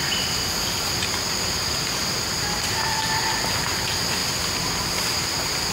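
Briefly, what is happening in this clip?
Steady, high-pitched drone of a forest insect chorus, with a few faint short chirps now and then.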